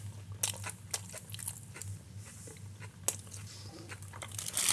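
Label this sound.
plastic bag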